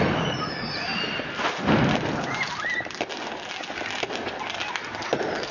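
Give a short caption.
Fireworks and firecrackers going off in a street.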